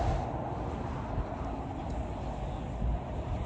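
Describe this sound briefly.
Steady hum of road traffic in the background, with a low rumble and no clear single event.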